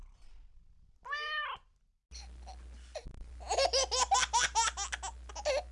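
High-pitched laughter in quick repeated 'ha-ha' pulses, starting about two seconds in and running on loudly. It is preceded by one short rising-and-falling call.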